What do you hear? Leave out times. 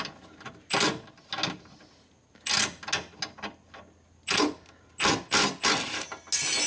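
A power tool runs in three bursts as it spins out bolts.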